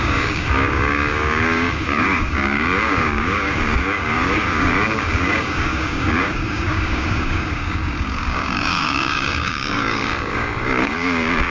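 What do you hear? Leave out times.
Dirt bike engine at race pace, its pitch climbing and dropping over and over as the rider works the throttle and gears, with wind noise and a few knocks from the bumps.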